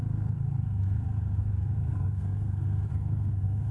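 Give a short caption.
Honda Super Cub C125's air-cooled single-cylinder engine running steadily under way, heard from on the bike.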